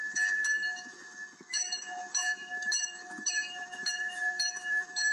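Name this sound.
locomotive bell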